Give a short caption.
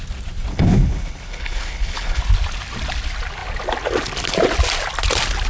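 Water splashing and scattered knocks against an aluminum boat hull while a hooked bass is fought to the boat.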